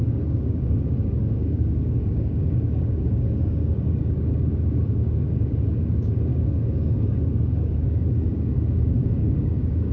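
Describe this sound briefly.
Steady low drone of a jet airliner heard from inside the passenger cabin: engine and airflow noise, even and unbroken.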